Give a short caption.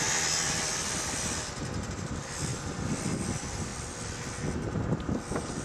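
Small engine of a 50cc children's quad (ATV) running as it rides close past on a gravel dirt track.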